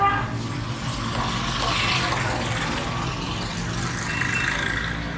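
Busy street traffic: small motorcycle engines running and passing close by under a general street din. A short pitched sound right at the start is the loudest moment, and another comes about four seconds in.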